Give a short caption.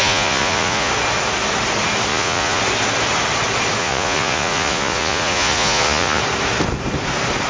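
Loud, steady din of city traffic and subway construction work.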